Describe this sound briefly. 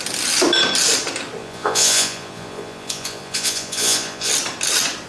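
Stubby hand ratchet clicking in short, uneven runs of strokes as the 14 mm lower mounting bolt of the alternator is worked loose.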